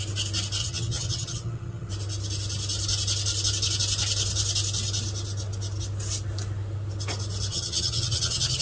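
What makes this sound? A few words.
marker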